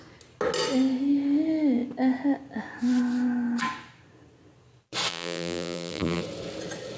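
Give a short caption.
A steel spoon scraping and clinking in an aluminium pressure cooker as tomato purée is stirred.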